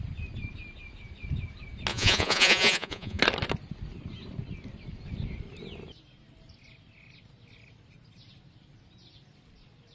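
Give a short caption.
Snails in their shells cooking in a wok, a loud crackling sizzle and bubble in several stretches broken by sudden cuts.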